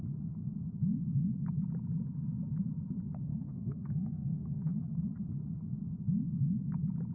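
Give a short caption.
Low, steady underwater rumble of a fish tank, with bubbling and many small clicks and pops.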